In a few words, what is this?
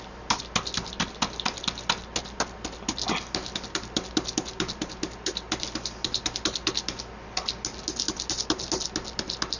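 tapping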